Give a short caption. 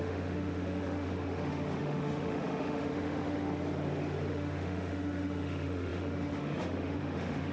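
Network Rail C2103 rail grinding train passing close by, its diesel engines running with a steady, loud drone.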